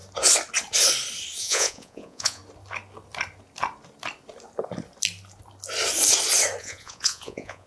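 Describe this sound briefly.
Close-miked eating sounds: wet, smacking chewing of beef short rib meat gnawed off the bone.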